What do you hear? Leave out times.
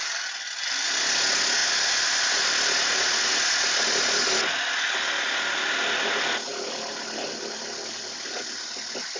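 Corded reciprocating saw running and cutting.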